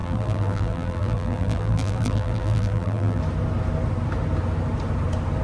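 Steady low machinery drone with a constant hum running under it. A few faint light clicks come about one and a half seconds in.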